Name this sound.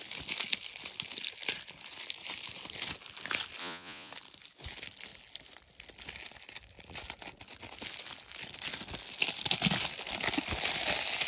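shrink-wrap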